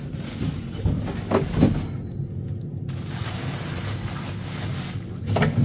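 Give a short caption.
Plastic bags rustling as bagged fish are handled and packed into a freezer.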